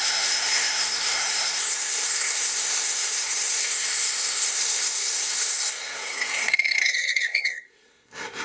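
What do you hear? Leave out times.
A DeWalt drill spinning a metal rod as an improvised lathe while a small Milwaukee cordless rotary tool with a cut-off wheel is held against the rod, a steady high grinding whine.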